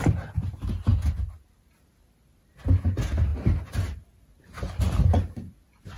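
Cockalier puppy playing rough with a sock on carpet: bouts of scuffling and low thuds with a few sharp clicks, broken by short pauses.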